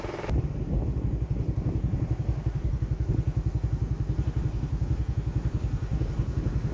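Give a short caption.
Motorcycle engine running during a ride, with a few clicks and knocks.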